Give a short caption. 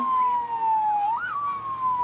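Emergency vehicle siren.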